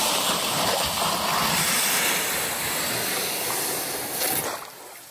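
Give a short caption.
Rushing noise of wind and small waves at a sandy shoreline.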